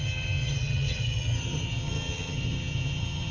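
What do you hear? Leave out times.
Jaguar XK8 convertible top's electro-hydraulic pump starting with a thump and running with a steady low hum.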